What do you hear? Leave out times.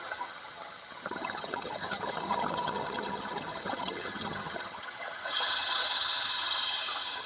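Scuba diver breathing through a regulator underwater.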